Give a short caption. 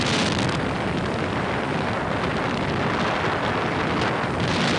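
Loud, steady rush of wind buffeting the microphone of a phone held out on a moving motorbike.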